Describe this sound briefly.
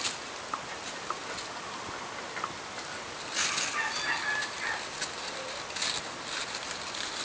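Kittens scuffling and pouncing on crumpled plastic sheeting: scattered crinkling rustles and light taps.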